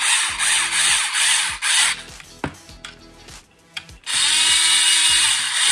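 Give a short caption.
Cordless electric screwdriver running in three spells, tightening the servo mounting screws into a plastic RC car chassis.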